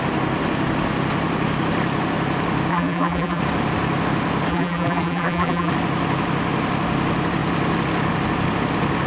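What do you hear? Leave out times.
Class 14 diesel-hydraulic locomotive's Paxman Ventura V6 engine running steadily as the locomotive travels along the line, heard from the cab window, with wheel and rail noise.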